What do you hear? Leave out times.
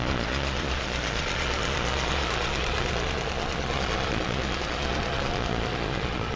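Farm tractor's diesel engine running steadily under load as it pulls a trailer loaded with stones along a dirt track.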